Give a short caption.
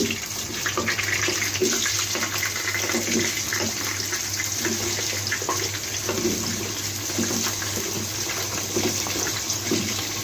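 Hot oil sizzling steadily in a karahi as slices of raw potato are dropped in by hand one after another, each landing with a soft knock.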